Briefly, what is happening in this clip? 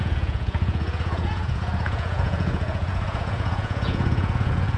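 Bodaboda motorcycle taxi's small engine running as it carries two riders along a dirt road.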